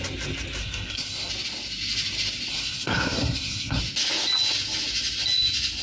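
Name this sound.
knife chopping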